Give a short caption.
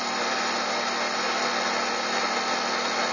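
Emco Compact 5 CNC lathe turning an aluminium bar: the spindle and feed drives run steadily with a high whine and hiss as the tool cuts, with a few short changes in tone.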